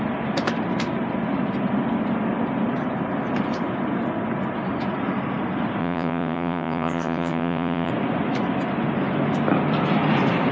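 Steady outdoor urban background hiss, with a few faint clicks of the phone being handled; the hiss grows a little louder near the end.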